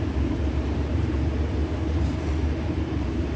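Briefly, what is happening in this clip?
A machine running with a steady low hum, and a few faint clicks and knocks over it.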